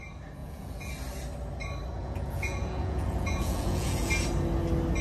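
Doubleheaded EMD F59PHI diesel-electric locomotives arriving, their rumble growing louder as they draw alongside. A bell rings a little under once a second, and there is a faint squeal from wheels or brakes midway.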